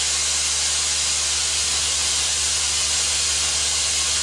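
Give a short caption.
Air-powered (pneumatic) explosion-proof Spillmaster 200 vacuum running continuously, its hose sucking up barley grass powder, with a loud, even hiss and a steady low hum underneath.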